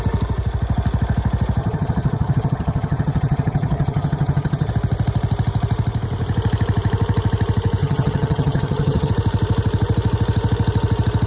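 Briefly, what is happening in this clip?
Yamaha SR400 single-cylinder four-stroke engine idling steadily through an aftermarket megaphone muffler, a continuous even pulse with no revving.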